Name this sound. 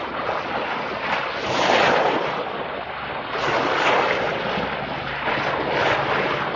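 waves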